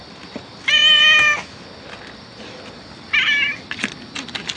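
Hungry stray cat meowing twice: a loud, steady, high-pitched meow about a second in and a shorter, fainter one past three seconds. A few light clicks follow near the end.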